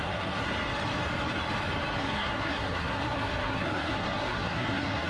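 Union Pacific intermodal freight train passing: the steady noise of steel wheels on rail from trailer-carrying flatcars and double-stack container cars, even throughout.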